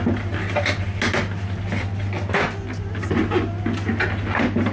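Plastic clicks and knocks from the Epson WF-2960 printer's raised scanner unit and inner parts being handled while blue packing tape is taken out, with one louder knock about two and a half seconds in, over a low steady hum.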